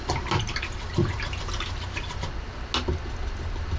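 Paintbrush being rinsed in a water jar: a few sharp taps of the brush against the jar, the strongest about half a second in and about three seconds in, with small drips and ticks of water between them.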